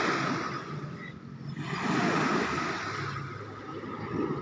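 Sea surf washing onto a sandy beach, a noisy wash that swells, dies down about one and a half seconds in, then swells again.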